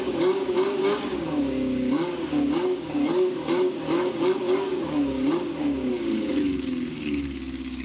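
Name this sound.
motorcycle engine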